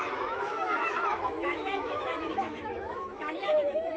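A crowd of young schoolchildren chattering all at once, many high voices overlapping.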